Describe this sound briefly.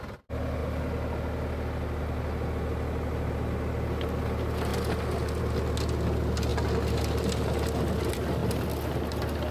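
Sonalika DI 47 RX tractor's diesel engine running steadily under load as it drives a 6-foot Sonalika rotavator through dry, cloddy soil. Over most of the stretch, dense crackling comes from the rotavator blades breaking up the hard clods.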